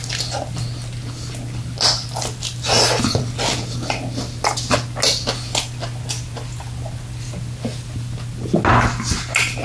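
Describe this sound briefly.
Close-up chewing of pepperoni pizza, with irregular crunches of crust and small wet mouth clicks over a low steady hum.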